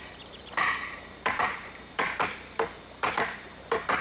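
A hammer knocking wooden grave crosses into the ground: about ten sharp knocks, each with a short ring, roughly one or two a second and sometimes in quick pairs.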